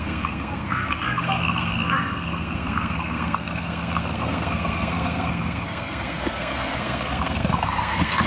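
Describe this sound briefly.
Radio-controlled hydraulic track loader, a scale CAT 973D, working a rock pile: a steady engine drone with a higher whine that comes and goes.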